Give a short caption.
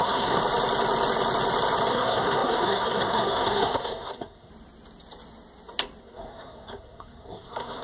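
Belt-driven electric 1940 Singer 66-16 sewing machine stitching through six layers of denim.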